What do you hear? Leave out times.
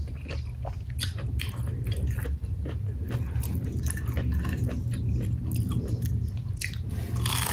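A person biting and chewing crispy fried battered food close to the microphone. Many sharp crunches are scattered throughout.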